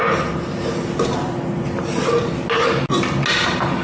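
Wooden spoon and cutting board scraping and knocking against an aluminium pressure cooker as chopped spinach is pushed in and stirred into cooked dal: about half a dozen short scrapes and clunks.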